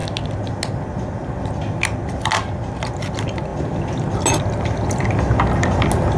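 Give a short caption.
Ice cubes dropped into a drinking glass, clinking sharply a few separate times.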